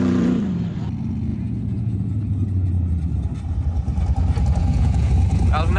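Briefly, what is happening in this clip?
Off-road vehicle engines running throughout, with repeated revs whose pitch rises and falls several times.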